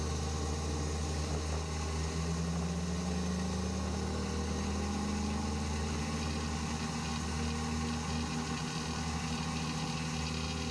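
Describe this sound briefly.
CNC-converted benchtop mini mill running, its quarter-inch carbide roughing end mill cutting a contour in quarter-inch steel plate at 7 inches per minute under flood coolant, over a steady motor hum.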